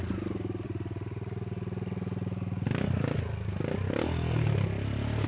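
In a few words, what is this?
dirt bike engine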